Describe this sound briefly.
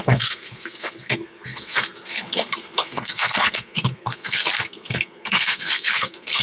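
Hands opening a cardboard trading-card box and lifting out foil-wrapped card packs: a busy run of short cardboard scrapes, rustles and wrapper crinkles, with a faint steady hum underneath.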